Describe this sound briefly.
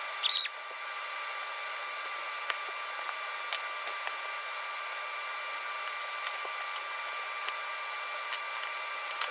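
Small clicks, taps and scrapes from a screwdriver and hands working on a mini RC crawler chassis.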